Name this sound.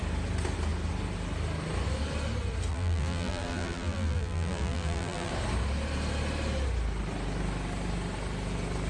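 forklift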